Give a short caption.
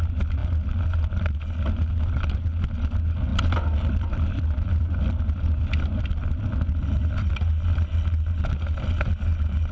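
Steady deep rumble of wind buffeting and vibration on a handlebar-mounted GoPro as a mountain bike rolls over a dirt forest track, with tyre noise and occasional sharp clicks and knocks from bumps.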